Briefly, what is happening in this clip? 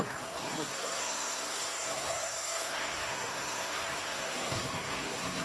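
Upright vacuum cleaner running steadily, a loud motor noise with a constant high whine, while a dog attacks the cleaner head.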